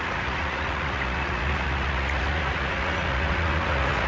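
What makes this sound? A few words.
traffic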